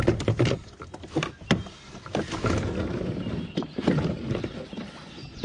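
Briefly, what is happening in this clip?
Irregular knocks, bumps and rustling as a person climbs into a fishing kayak and settles onto its seat, the hull and seat frame knocking under his weight and movement.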